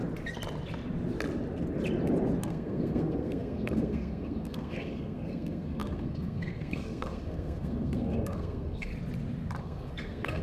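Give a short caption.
Pickleball paddles striking the plastic ball in a long rally.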